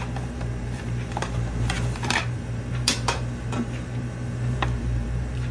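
Irregular light clicks and taps of makeup items, such as an eyeshadow palette, being handled, over a steady low hum.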